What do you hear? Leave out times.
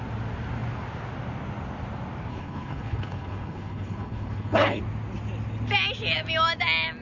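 Steady low hum of a motor vehicle engine running on the street beside the course, over road traffic.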